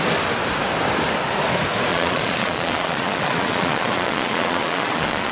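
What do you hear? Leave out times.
Small ocean waves breaking and washing up a sandy beach: a steady rush of surf that swells and eases only slightly.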